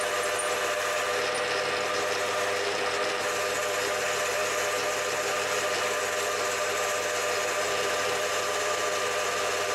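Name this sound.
metal lathe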